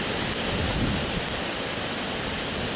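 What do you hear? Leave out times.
Hurricane Sandy's wind blowing hard through trees, with rain, steady rushing noise. Gusts buffet the microphone in uneven low rumbles that rise and fall.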